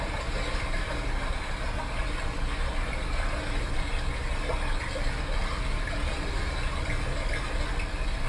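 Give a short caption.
Running-brook recording played by a HoMedics sound machine: a steady hiss of flowing water.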